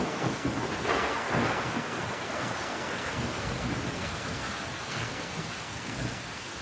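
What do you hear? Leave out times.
Heavy monsoon rain falling steadily.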